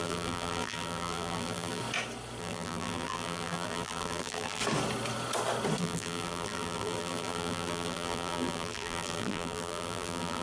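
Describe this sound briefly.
Irregular small clicks and taps of plastic casing parts and a metal spudger as a GPS unit is pried apart and its display piece handled.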